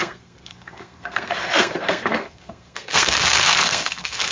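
Foil trading-card pack wrapper being handled and crumpled: light rustles and clicks at first, then about three seconds in a loud, dense crinkling.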